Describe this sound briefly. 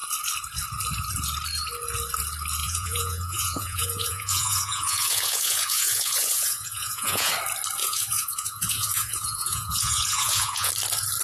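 Water hissing out of a garden hose spray nozzle and splashing and dripping as a capuchin monkey mouths it and puts his hand over the stream, with louder splashy surges now and then.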